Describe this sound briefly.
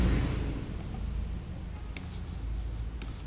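Scattered, irregular computer mouse clicks as the view is panned and zoomed.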